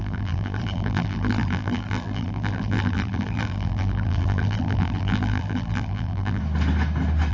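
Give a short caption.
AC Duronto Express passenger coaches rolling past, their wheels clattering rhythmically over rail joints.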